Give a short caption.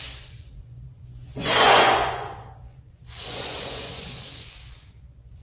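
A man breathing hard in a slow rhythm while doing resistance-band Romanian deadlifts.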